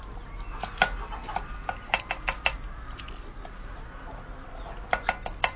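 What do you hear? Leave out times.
Screwdriver tip scraping and tapping against the plastic drain-pump filter of a washing machine, prying out clogged black debris: quick clusters of clicks.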